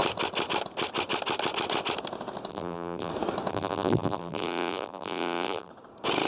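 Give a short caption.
Airsoft electric gun (custom M4 AEG) firing.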